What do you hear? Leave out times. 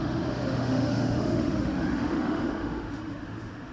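Helicopter flying low overhead: a loud, steady rotor and engine hum, with a tone that sweeps down and back up as it passes over.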